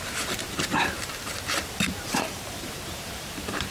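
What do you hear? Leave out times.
Knife blade scraping and cutting corrugated cardboard in short, separate strokes, with a few small clicks.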